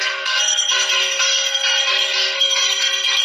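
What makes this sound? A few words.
hand bell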